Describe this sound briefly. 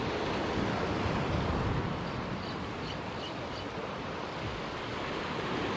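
Sea waves breaking and washing over a rocky shore.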